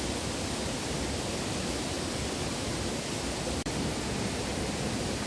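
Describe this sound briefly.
River water rushing steadily over rocks in a shallow, fast-flowing stretch.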